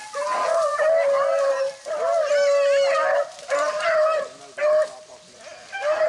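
Hunting beagles baying in a string of long, drawn-out howls, about five of them, some overlapping, with a brief lull a little past the middle. This is the cry of hounds working a rabbit's scent.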